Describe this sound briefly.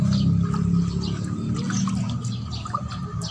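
A hand stirring liquid fertiliser mix in a plastic bucket, sloshing and splashing in irregular pulses with small drips and splashes.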